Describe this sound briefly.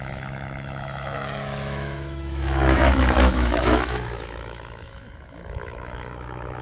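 Radio-control model aircraft in flight: a steady pitched drone from its motor and propeller.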